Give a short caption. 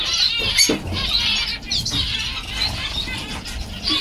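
Small estrildid finches chirping continually in an aviary, with wing flutters and light clicks as birds land and hop on wooden perches.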